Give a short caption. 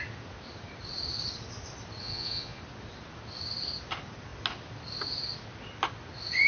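Birds chirping.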